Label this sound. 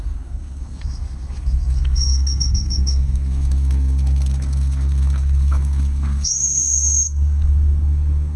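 dog whistle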